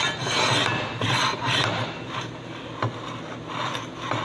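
Metal gears cut on the CNC plasma table meshing and being worked against each other, teeth rubbing and rasping in uneven strokes about twice a second, with a few sharp clicks.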